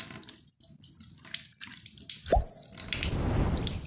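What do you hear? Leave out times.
Kitchen tap water running over a calabresa sausage as hands rub it under the stream, with a few sharp drips and splashes.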